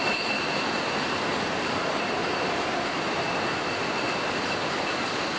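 Food-factory production line machinery and conveyors running: a steady mechanical noise with two high, steady whining tones that come in just after the start.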